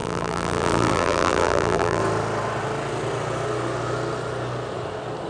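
Automatic motor scooter engine pulling away and riding off, loudest about a second or two in, then fading into the distance.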